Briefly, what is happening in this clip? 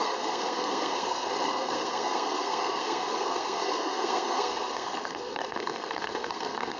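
Muddy stormwater runoff rushing through a flooded ditch and out of a stone culvert in torrential rain: a steady rush of water with rain falling.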